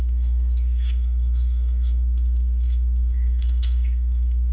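Typing on a computer keyboard: soft, irregular key clicks over a steady low electrical hum.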